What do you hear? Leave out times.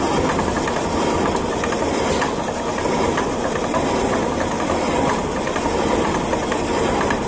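Horizontal milling machine running, its convex form milling cutter cutting a concave groove dry into a cast iron block: a steady, even machining noise with a fast, fine rattle of the cutter teeth over a constant hum.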